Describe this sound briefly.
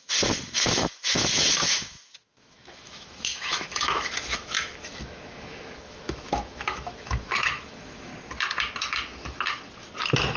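Metal tools clicking and knocking against a motorcycle hydraulic brake caliper as it is taken apart.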